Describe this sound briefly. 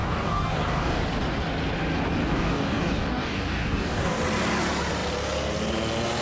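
Kart engine heard onboard at speed under heavy wind noise on the microphone.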